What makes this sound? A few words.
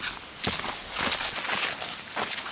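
footsteps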